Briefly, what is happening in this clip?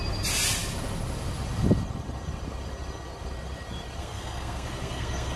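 An Iveco bus driving past close by on a wet road, its engine and tyres giving a steady low rumble.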